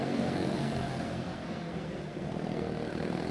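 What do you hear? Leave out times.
Quarter midget race cars with Briggs & Stratton Animal single-cylinder four-stroke engines running at race speed, two cars close together, a steady engine drone in an indoor arena.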